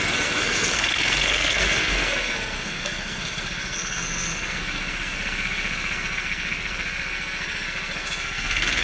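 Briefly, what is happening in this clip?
Go-kart engine at full throttle, its pitch rising and falling through the corners.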